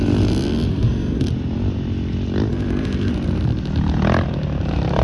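Dirt bike engines running and revving hard, one bike under heavy throttle as it climbs a steep rock slope; the engine note swells and falls.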